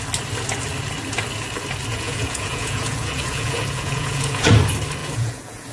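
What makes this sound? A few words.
ladle stirring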